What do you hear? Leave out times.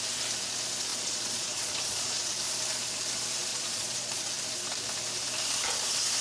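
Filet mignon steaks and lamb chops sizzling in hot skillets.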